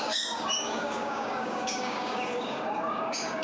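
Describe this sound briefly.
Sun conures giving a few short, harsh squawks over a steady background hiss.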